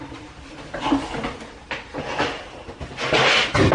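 Cardboard box and packaging being handled while a coffee machine is lifted out: a few soft knocks, then a louder rustling scrape about three seconds in.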